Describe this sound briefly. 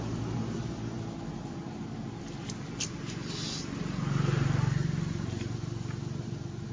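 Motor vehicles running nearby.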